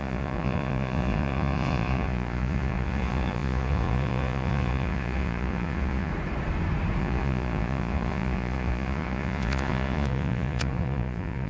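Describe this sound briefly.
Ford Mustang Coyote 5.0 V8 and a Dodge Challenger pulling away from a stoplight, heard from inside a following car's cabin.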